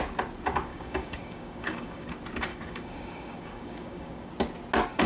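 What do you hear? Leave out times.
Handling clicks and small knocks as thermostat wires are worked onto the screw terminals of a wall-mounted thermostat base.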